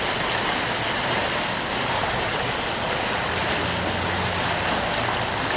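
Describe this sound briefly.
Steady rush of water pouring from a discharge outlet on a moored cargo ship's hull and splashing into the harbour water among the ice, with a low hum beneath.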